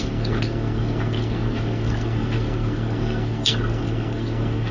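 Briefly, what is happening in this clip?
A person eating a forkful of thick, creamy instant mac-and-cheese pasta.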